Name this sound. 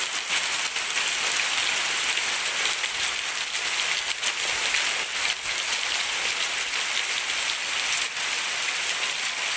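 rain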